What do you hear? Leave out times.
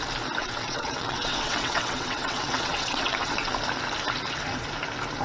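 Cornmeal-coated fish fillets deep-frying in hot oil: a steady sizzle with fine crackling.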